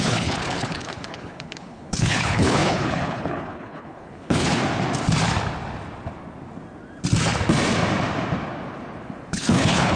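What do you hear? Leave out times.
Aerial firework shells bursting in a steady sequence.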